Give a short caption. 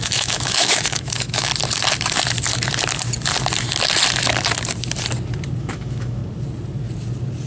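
A pack of 2015-16 Upper Deck Champs hockey cards being torn open and handled with gloved hands.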